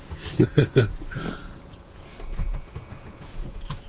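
A short wordless voice sound about half a second in, followed by faint handling noises as a test probe is worked into the back of a wiring connector, with a sharp click near the end.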